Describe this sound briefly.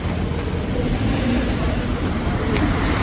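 Road traffic on a town street.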